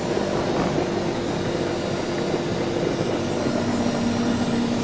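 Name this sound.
washing machine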